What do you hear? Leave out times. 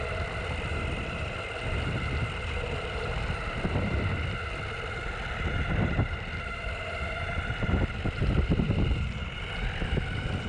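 Onsra Black Carve belt-drive electric skateboard in motion.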